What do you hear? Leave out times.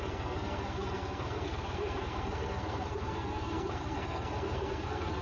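Tractor diesel engine running steadily as the tractor is driven, getting gradually louder.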